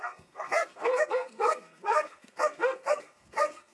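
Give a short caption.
A dog barking at a decoy who stands still in front of a hiding blind, holding him at bay without biting. Two single barks.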